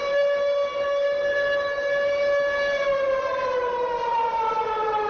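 Ice hockey arena goal horn sounding one long, loud, steady tone that sags slowly in pitch over its last few seconds.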